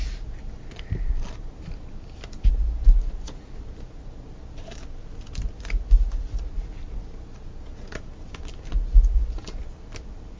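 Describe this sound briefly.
2016 Panini Select football cards handled by hand.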